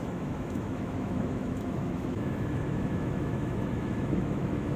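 Steady drone of a ship's machinery with wind on an open deck, even throughout, with no distinct pumping strokes or knocks standing out.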